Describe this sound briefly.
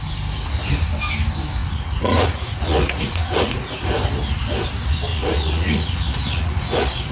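A nursing sow and her piglets making short, scattered pig calls.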